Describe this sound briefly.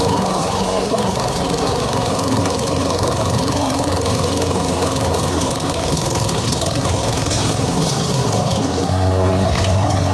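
Gasoline lawn mower engine running while cutting grass.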